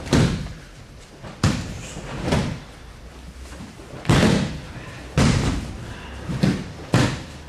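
Aikido breakfalls: people thrown down onto tatami mats, landing with about seven sharp thuds at irregular intervals, a second or so apart.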